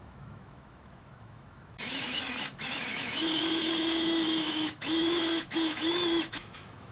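Small electric mini food chopper's motor whirring as its blades chop vegetables: a steady whine that starts about one and a half seconds in, stops briefly several times as it is pulsed, and cuts off near the end.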